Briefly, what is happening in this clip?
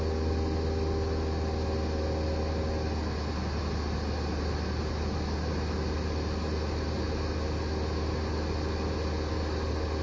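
Light training aircraft's piston engine and propeller heard from inside the cockpit: a loud, steady drone while the plane climbs.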